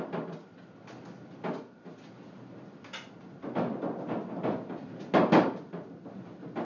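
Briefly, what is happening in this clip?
The timber roof of a log cabin knocking and rattling in the wind, heard from inside.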